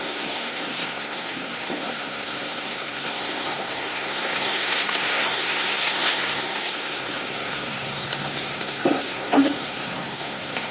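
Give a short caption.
Freshly chopped onions sizzling in hot oil in a nonstick kadai.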